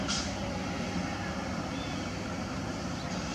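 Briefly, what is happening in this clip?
Diesel engines of excavators (a Kobelco SK200 and a Takeuchi TB105C mini excavator) running steadily while they work, with a few short sharp knocks.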